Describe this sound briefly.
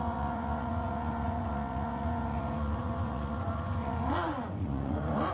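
A supercharged manual car and a motorcycle at a drag strip start line, engines held at steady revs.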